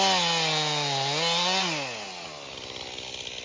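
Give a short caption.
Stihl two-stroke chainsaw revving up and dropping back to idle, again and again.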